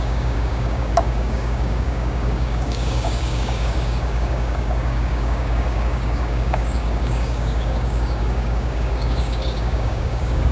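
Diesel freight locomotive rumbling low and steady as it approaches. Faint bird chirps and one sharp click about a second in.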